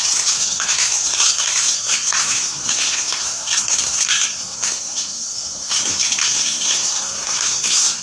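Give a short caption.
Water from a garden hose gushing and splashing against a wall, surging unevenly as the hose is moved and set in place at the top of the wall.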